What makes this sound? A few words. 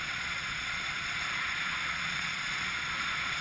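wind noise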